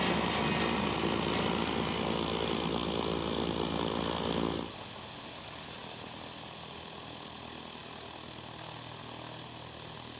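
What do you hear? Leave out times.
Business jet engines at takeoff power as the jet climbs away, with a high whine sliding down in pitch.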